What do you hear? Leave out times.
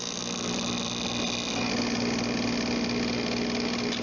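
Table saw running, its blade partly buried in a sacrificial fence, cutting a rabbet along the edge of a maple plywood panel.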